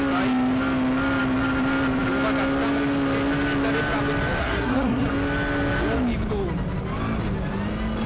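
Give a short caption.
Suzuki Ignis S1600 rally car's 1.6-litre four-cylinder engine, heard from inside the cabin, held at high revs at speed.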